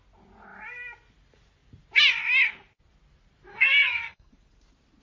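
A domestic cat meowing three times: a quieter call about half a second in, then two loud calls with a wavering pitch, about one and a half and three and a half seconds in.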